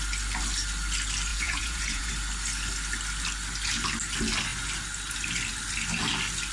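Tap water running steadily into a stainless steel sink as radishes are rubbed clean under the stream, with small irregular splashes.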